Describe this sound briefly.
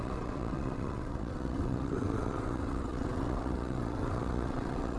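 A 2022 Kawasaki KLR 650's single-cylinder engine running steadily through a Lexx slip-on exhaust as the bike is ridden off-road at an even pace.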